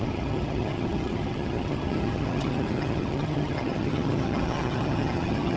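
Steady engine and road noise of a slow-moving vehicle, heard from inside its cabin.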